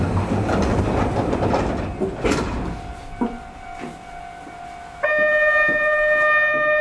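Sangi Railway Hokusei Line 270-series narrow-gauge electric train at a station: a sudden loud rush of air-like noise for about three seconds, then scattered clicks over a faint steady tone. About five seconds in, a loud steady horn-like tone sounds for about two seconds and cuts off sharply.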